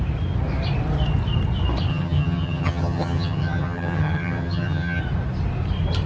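A rooster crowing with other birds calling. Near the end there is a sharp click of metal tongs on a wire grill rack.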